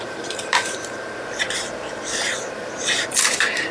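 Cardstock and craft supplies being handled on a desk: a sharp click about three-quarters of a second in, soft paper rustles, then a few quick clicks near the end.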